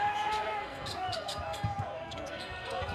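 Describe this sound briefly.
A basketball being dribbled on a hardwood court, with repeated sharp bounces, while sneakers squeak in short rising-and-falling chirps over the arena's crowd noise.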